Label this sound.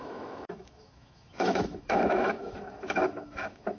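metal parts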